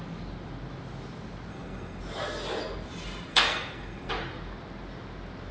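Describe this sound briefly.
A long wooden ruler knocking against a whiteboard.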